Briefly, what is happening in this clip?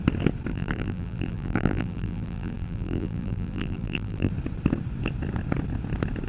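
Leather stamping tools from a basic 7-piece set being struck with a mallet on a strip of leather: a quick, irregular run of sharp taps over a low, steady rumble.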